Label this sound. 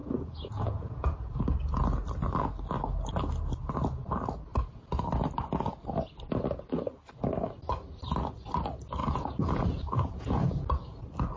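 chalk eating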